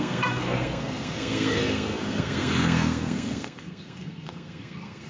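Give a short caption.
Street traffic of small motor vehicles passing, including a motorcycle tricycle's engine.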